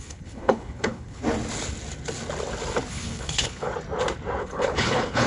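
Steel mesh range hood filters being moved about in a bucket of hot caustic soda solution. A handful of sharp knocks and scrapes as the metal frames hit the bucket, with water sloshing around them.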